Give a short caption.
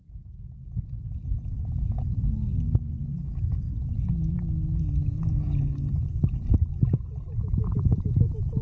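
Muffled water noise picked up by a camera held underwater: a low rumbling with scattered knocks and clicks against the housing.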